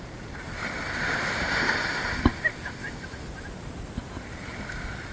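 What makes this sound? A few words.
surf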